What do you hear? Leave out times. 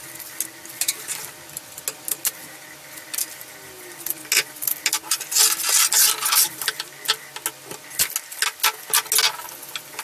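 Small brass fittings from a 1955 Muratori sprayer's nozzle clinking and scraping against each other as they are handled and unscrewed, with scattered clicks and spells of rubbing as a fitting is wiped with a cloth.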